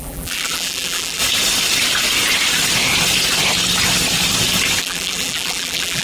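A shower running, its spray hissing steadily onto a person's head and body. It cuts in suddenly about half a second in.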